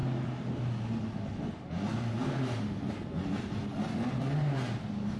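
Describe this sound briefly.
A car engine running, its pitch rising and falling a little as it is revved gently.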